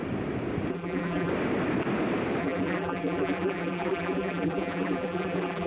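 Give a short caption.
Steady rushing roar of a rain-swollen mountain torrent, with floodwater and mud pouring down the valley.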